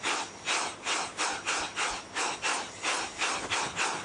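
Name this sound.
power drill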